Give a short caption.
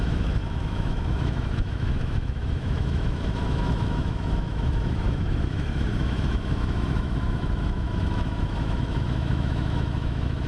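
Harley-Davidson XL883C Sportster's 883 cc air-cooled V-twin engine running on the move, over steady wind and road noise.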